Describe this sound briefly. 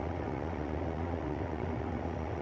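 Ship's engine-room machinery running, a loud steady drone with a deep constant hum.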